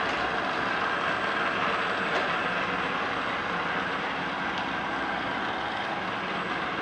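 ILIFE A6 robot vacuum running on carpet tiles: a steady whir of its suction fan and brushes that grows slightly quieter as it works further under the bed, with a couple of faint clicks.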